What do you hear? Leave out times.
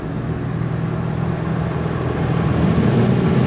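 Steady rumble of engines with low droning tones and a few sliding pitches.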